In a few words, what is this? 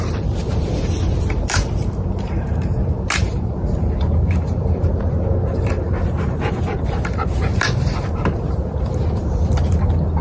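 excavator engine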